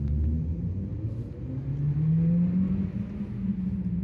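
A low engine hum whose pitch slowly rises, growing loudest a little past the middle before easing off.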